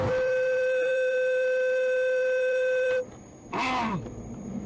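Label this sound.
car horn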